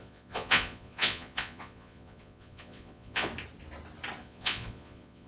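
Wooden puzzle pieces clacking against a wooden form board and the tabletop: several sharp knocks at irregular intervals.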